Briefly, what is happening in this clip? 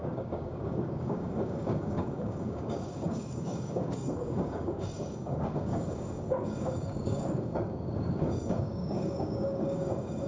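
Queensland Rail 2000 class rail motor running through tight curves, its wheels squealing high against the rails over the steady rumble and clicking of wheels on track.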